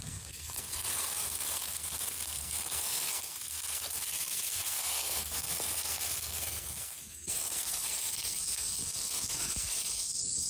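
Dry fallen leaves and twigs crackling and rustling as a hand digs and picks mushrooms out of the forest-floor litter. The sound breaks off briefly about seven and a half seconds in, then picks up as a steadier hiss.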